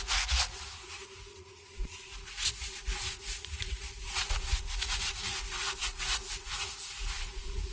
dry rub
Rubbing a mostly dry dishcloth back and forth.
cloth, dishrag, dry, fabric, friction, grind, rag, rub, rubbing